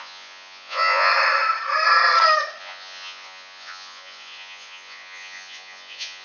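A rooster crows once, about a second in, for about a second and a half. Faint sizzling from the pot of masala with raw chicken runs underneath, with a single light click near the end.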